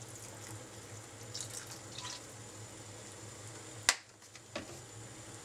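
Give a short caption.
Saucepan of konnyaku simmering in seasoned liquid on a gas burner: a steady bubbling hiss with scattered sharp pops and ticks, breaking off briefly a few times.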